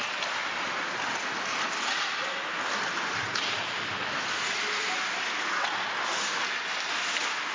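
Ice hockey play: a steady scraping noise of skates on the ice, with scattered knocks of sticks, puck and boards, the heaviest a thump a little under three and a half seconds in.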